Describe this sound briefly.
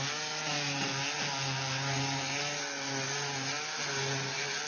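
Handheld electric sander running continuously against painted wood furniture, its motor pitch wavering slightly as it is pressed and moved along the edges and ridges, sanding through the fresh paint to distress it.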